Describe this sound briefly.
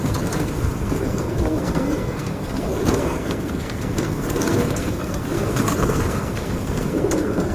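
A flock of feral rock pigeons cooing continuously in a low, burbling chorus.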